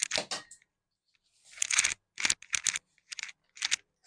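Slotted steel spatula scraping and stirring thick semolina halwa in an aluminium kadhai, a string of short, irregular scrapes, the loudest about two seconds in.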